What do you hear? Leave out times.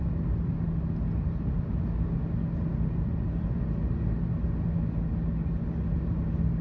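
Cabin noise of an Airbus A330-300 climbing after takeoff, heard from a window seat over the wing: the steady drone of its engines at climb power and the rush of air past the fuselage, with a strong low hum.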